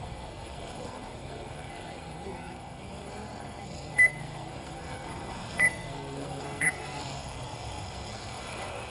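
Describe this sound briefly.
Short, high single beeps of an RC race lap-timing system, seven of them at irregular intervals as cars cross the timing line, over a steady outdoor background.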